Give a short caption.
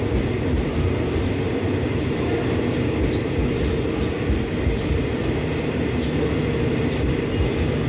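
Passenger coaches of an express train rolling past the platform: a steady low rumble.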